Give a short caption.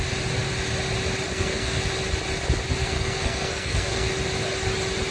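Steady low rumble with a constant mid-pitched hum, as from machinery running.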